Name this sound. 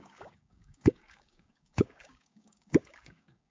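catfish clonk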